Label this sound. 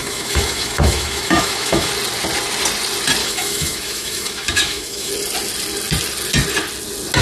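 frying pan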